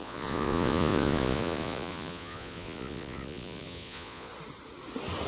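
Waves breaking on the shore. The surf swells twice, about half a second in and again near the end, with a quieter wash between.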